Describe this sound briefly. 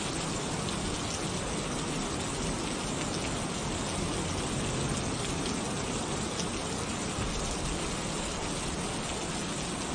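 Heavy rain pattering steadily on a tin roof, an even hiss with no letup.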